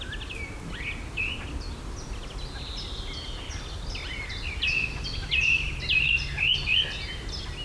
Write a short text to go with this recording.
walking around the lock at river Havel and nearby areas, listening to birds, (Sony PCM D50, Primo EM172)